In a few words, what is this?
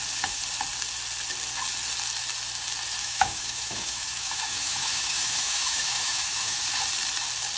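frying food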